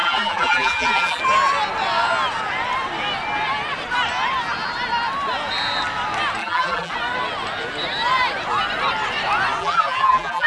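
Many high-pitched girls' voices calling and shouting at once, overlapping so that no single voice or word stands out.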